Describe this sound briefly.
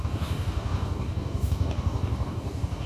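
An engine running steadily, a low drone that holds level throughout.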